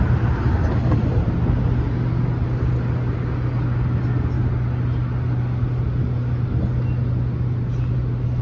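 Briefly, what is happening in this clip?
Street traffic at a city intersection.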